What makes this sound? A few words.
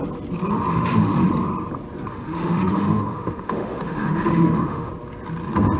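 cable pulling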